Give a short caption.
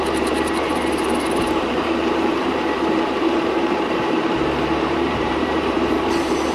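A workshop machine's motor running steadily: an even mechanical drone with a steady hum.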